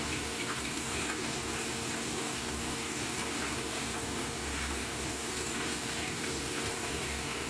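Whole fish frying in a pan of hot oil: steady sizzling and bubbling, over a steady low hum.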